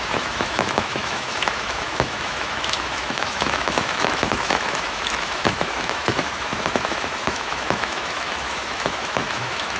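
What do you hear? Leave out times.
Steady rain falling, with frequent sharp, irregular taps of drops striking close by.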